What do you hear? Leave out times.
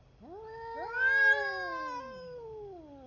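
Two cats caterwauling at each other in a territorial standoff.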